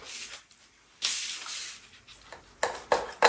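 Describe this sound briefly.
Knife and fork scraping and clicking against a glass baking dish as haddock fillets are cut, with metal tongs clicking as pieces are lifted out. Irregular short clicks and scrapes, with a few brief pauses.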